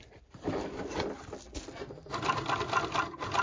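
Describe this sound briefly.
Industrial sewing machine stitching a patch onto a leather jacket.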